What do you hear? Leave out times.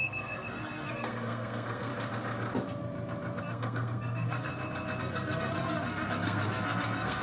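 Vibra-Trim VT400 twin-motor whole-body vibration platform running under a standing person.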